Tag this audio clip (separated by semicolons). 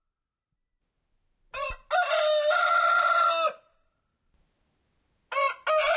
chicken; crowing; farm; rooster; rural; wake